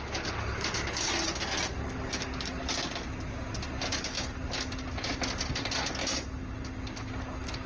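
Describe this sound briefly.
A tow truck's engine idling with a steady hum.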